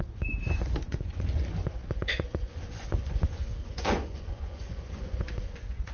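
A German shepherd moving on a wooden floor: scattered light clicks and taps, over a low rumble of phone handling noise, with one short rushing burst about three and a half seconds in.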